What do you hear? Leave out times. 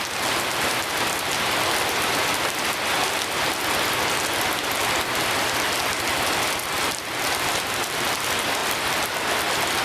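Steady rain falling on a wet road and its puddles: an even hiss with a few sharper drop hits.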